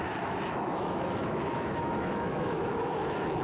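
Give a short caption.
RAF Eurofighter Typhoon FGR4's twin jet engines running in flight, a loud, steady jet noise with a fine crackle through it.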